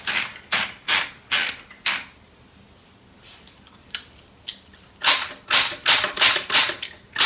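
Keys of a Sears manual typewriter striking the paper, one sharp clack per letter: a handful of strokes, a pause of about three seconds, then a faster run of strokes.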